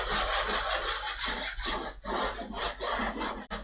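Chalkboard eraser wiping a blackboard in repeated strokes: a rough rubbing hiss with brief breaks between strokes.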